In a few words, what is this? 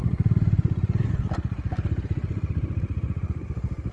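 motorcycle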